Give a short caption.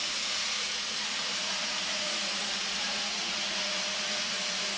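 Vibratory bowl feeder running at high speed: a steady hum under a dense, hissing rattle of hundreds of small metal rivets chattering in the aluminium bowl and along its feed track.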